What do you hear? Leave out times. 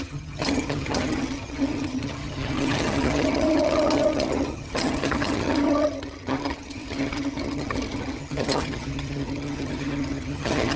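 Mountain bike descending a rough, technical trail: tyres rumbling over dirt and rock, with frequent sharp knocks and rattles from the bike over bumps and a steady buzz beneath, along with wind noise on the microphone.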